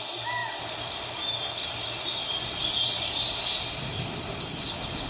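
Forest nature ambience: birds chirping over a steady background hiss, with short high bird calls near the end.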